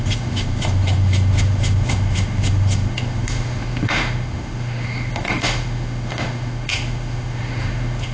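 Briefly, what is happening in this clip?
Small, faint clicks and ticks of a precision screwdriver and fingertips on the metal parts inside an opened iPhone 8 Plus.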